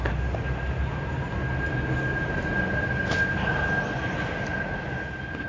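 A steady high-pitched tone, strongest around the middle, over low rumbling handling noise and a few light snaps as the camera is carried through undergrowth.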